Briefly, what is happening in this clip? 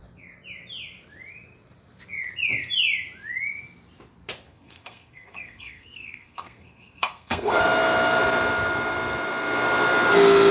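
Small birds chirping, with a few light knocks.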